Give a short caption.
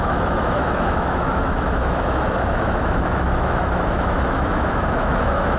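Road traffic.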